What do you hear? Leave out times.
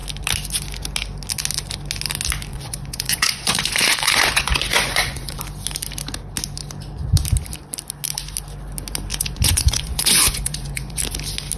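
Wrapping layers of a L.O.L. Surprise toy ball being torn and peeled off by hand, with crinkling, in repeated spells of tearing and quieter handling in between.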